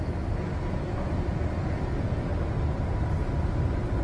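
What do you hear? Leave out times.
Electric train moving on the track behind the platform screen doors of an underground station: a low rumble that grows steadily louder.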